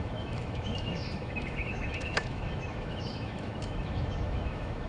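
Birds chirping again and again over a steady outdoor background, with one sharp click about two and a half seconds in as the break-action shotgun is snapped shut.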